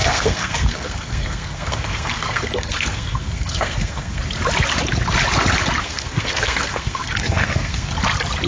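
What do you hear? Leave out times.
People wading through shallow water, with irregular splashing steps over a steady low rumble.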